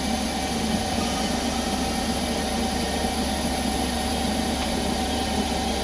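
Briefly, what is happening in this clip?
Small CNC lathe running, spindle turning a plastic bar on a finish pass: a steady machine hum with a constant whine and no pauses.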